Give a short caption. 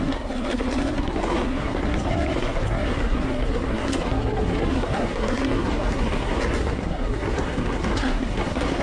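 Canyon Strive enduro mountain bike running down a rough trail: tyres on dirt and rock, with constant clattering and rattling from the bike.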